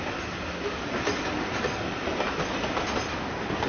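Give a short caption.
Rake of passenger coaches behind West Country class steam locomotive 34092 rolling past close by, wheels clicking over rail joints.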